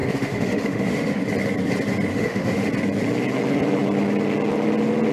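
A car engine running steadily, fading out quickly near the end.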